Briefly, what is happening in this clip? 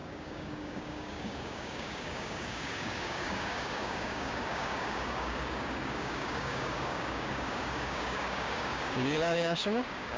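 A steady, even rush of distant city traffic noise that grows slightly louder.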